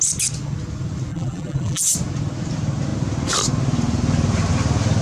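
A macaque giving short, high-pitched squeaks: two in quick succession near the start, then single ones about two seconds in, about three and a half seconds in and near the end, over a steady low hum.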